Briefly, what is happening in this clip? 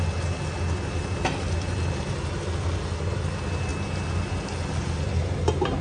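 Giant river prawns sizzling in their juices in a frying pan over a steady low hum, with a few light clicks of a spatula against the pan.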